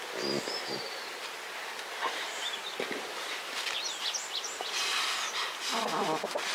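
Small birds chirping, in short high calls that sweep up and down in pitch. From about the middle on they are joined by a run of sharp clicks and knocks, and a short low steady tone comes near the end.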